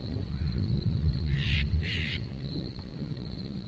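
A steady high-pitched cricket chorus over a low rumble that swells and fades. Two short, harsh bird calls come about one and a half and two seconds in.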